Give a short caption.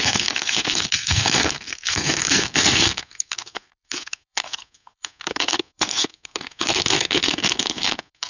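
Plastic and paper packaging crinkling and tearing as it is handled and opened.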